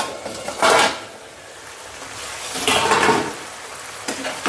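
Stainless steel lid lifted off a frying pan of simmering curry, with a sharp metal clank about a second in. A longer, softer noise follows around three seconds in.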